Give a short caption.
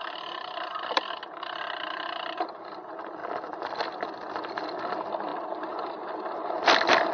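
Ride noise of a bicycle picked up through a handlebar-mounted action camera in its waterproof housing: a steady hum of road vibration, with sharp knocks and rattles as the wheels hit bumps in the street.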